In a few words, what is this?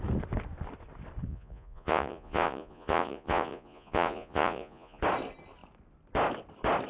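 pistol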